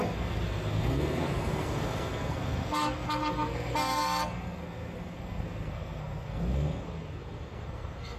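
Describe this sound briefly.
Diesel engines of passing semi-trailer trucks rumbling steadily, with truck horns sounding again and again.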